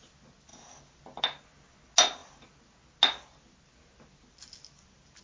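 A few light clinks of a metal spoon against glass dishes, about a second apart, with near silence between.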